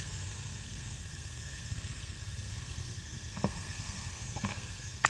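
Steady low rumbling background noise on the camera's microphone, with a few light clicks and one sharp click near the end.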